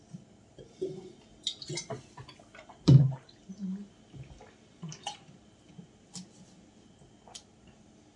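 Sips, swallows and bottle-handling clicks from people drinking from bottles, with one louder thump about three seconds in.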